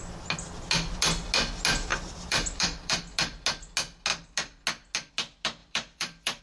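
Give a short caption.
Hammer tapping on a 1-3/4 inch steel socket set on an LG mini-split blower motor's end plate, driving the new bearing into its seat.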